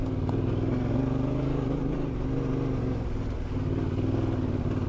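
Motorcycle engine running at fairly steady low revs while being ridden, its note wavering only slightly.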